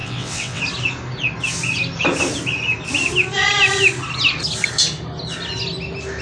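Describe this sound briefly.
Chicks peeping continually, many short falling peeps overlapping.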